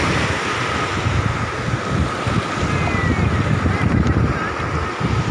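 Sea waves washing in, with wind buffeting the microphone in uneven low gusts.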